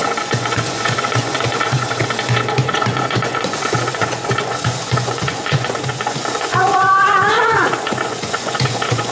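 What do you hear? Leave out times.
Aerosol chain lube hissing steadily onto the rear drive chain of a Yamaha Raptor quad while the rear wheel is turned by hand, with the chain and sprocket rattling as they run.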